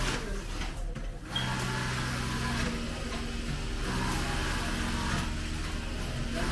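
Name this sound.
sewing machine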